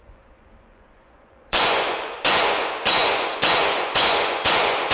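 Nickel-boron coated Glock 19 9mm pistol firing: about seven shots roughly half a second apart, starting nearly two seconds in, each ringing out behind it. The pistol cycles through the string without a malfunction.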